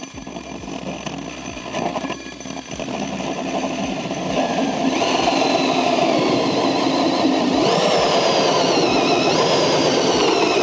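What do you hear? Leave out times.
Cordless drill driving a hole saw through painted wooden wall cladding.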